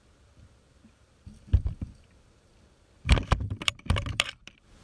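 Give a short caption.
Scattered knocks, scrapes and rattles against a plastic kayak hull as a freshly caught Spanish mackerel is unhooked and handled on the deck.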